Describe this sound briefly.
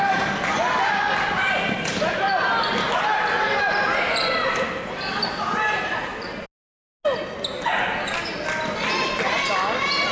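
Gymnasium sound during a basketball game: faint voices of players and spectators calling out, with a basketball being dribbled on the hardwood floor.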